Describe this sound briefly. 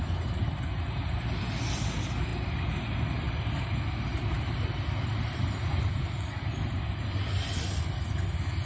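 Engine and road noise inside a moving angkot minibus: a steady low rumble.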